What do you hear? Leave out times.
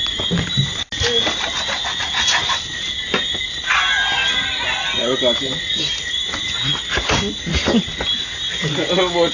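A kitchen knife sawing and scraping through raw pork on a plastic bag, over the steady high chirring of night insects.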